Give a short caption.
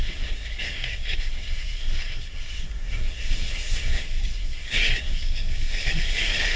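Snowboard edge scraping and hissing over groomed snow while carving turns, over a steady low rumble of wind buffeting the microphone.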